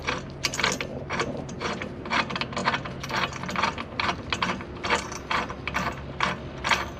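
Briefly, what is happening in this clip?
Steel extraction bolt with a washer being turned by hand through a bushing-puller adapter.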